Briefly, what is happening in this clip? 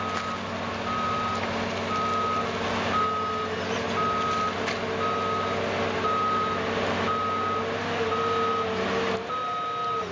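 Caterpillar 522B tracked feller buncher's diesel engine running steadily while the machine moves.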